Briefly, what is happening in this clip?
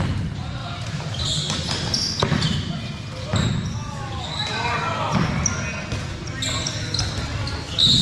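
Dodgeballs thrown during play, thudding and bouncing on the hard court floor several times at irregular moments, with players' voices calling out in an echoing sports hall.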